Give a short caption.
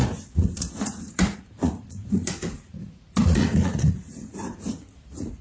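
Hobby knife cutting into a cardboard box and its packing tape.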